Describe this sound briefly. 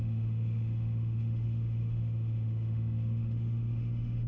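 Steady in-cab drone of a Dodge Ram pickup driving at a constant road speed: a low, even engine and road hum with no revving.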